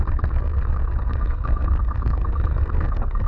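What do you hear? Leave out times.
Outrigger fishing boat's (banca's) engine running steadily underway, a continuous unbroken drone.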